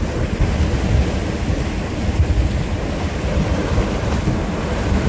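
Sea waves washing and breaking against shoreline rocks, a steady rushing of surf, with wind buffeting the microphone as a low rumble.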